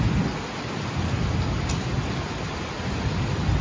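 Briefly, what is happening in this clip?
Heavy rain hissing steadily.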